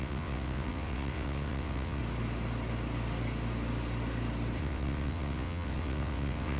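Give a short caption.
A steady low hum under an even hiss, with no speech.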